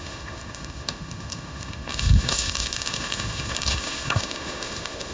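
Pieces of raw fat sizzling on a hot stone slab over a wood fire. The crackly sizzle starts about halfway in, with a low thump as it begins and a sharp click near the end.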